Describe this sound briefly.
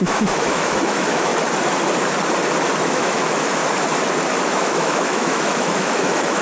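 Mountain trout stream running: a steady rush of water.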